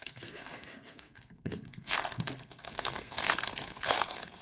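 Foil Pokémon booster pack wrapper crinkling in the hands as it is torn open, growing louder about one and a half seconds in.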